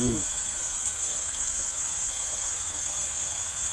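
Steady high-pitched chorus of night crickets. About a quarter second in, a man eating gives one short hummed 'mm' with a rise and fall in pitch.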